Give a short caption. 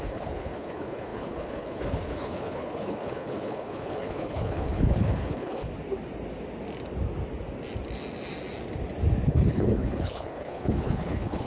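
Fishing reel being worked against the pull of a large hooked sturgeon, with a steady rush of river and wind, and several heavy low bumps of wind and handling on the microphone.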